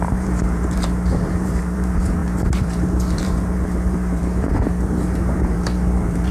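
Playing cards being swept up, handled and laid down on a cloth-covered table: a few soft taps and slides, the sharpest about two and a half seconds in, over a steady low hum.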